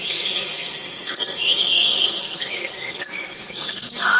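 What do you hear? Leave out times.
Tropical rainforest ambience: birds chirping and calling over a steady background of forest noise.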